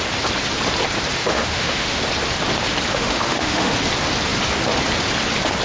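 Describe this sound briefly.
Steady rain falling, with scattered drops ticking and pattering on a surface.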